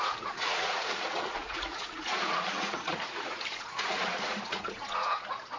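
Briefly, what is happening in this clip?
Water pouring and splashing steadily as it is scooped and poured into a plastic basin.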